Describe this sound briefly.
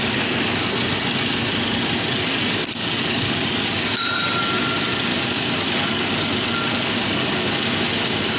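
Construction-site ambience: a steady rumble of heavy machinery and traffic.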